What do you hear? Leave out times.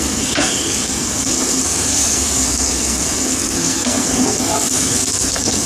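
Balls of egg-and-flour dough shallow-frying in hot oil in a non-stick kadai: a steady sizzle that slowly grows louder as the pan fills, broken by a few sharp clicks and taps.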